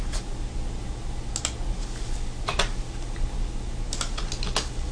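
Computer keyboard keystrokes and mouse clicks as a spreadsheet formula is typed in, coming in small scattered groups with a quick run of about six near the end. A low steady hum sits underneath.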